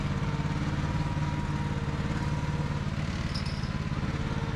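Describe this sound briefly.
MT8-070 Mini two-wheel walking tractor's engine running steadily under load while ploughing with a ZP-130 plough.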